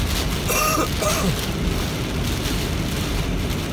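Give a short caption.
Steady rain and tyre noise inside a car driving on a flooded road in heavy rain.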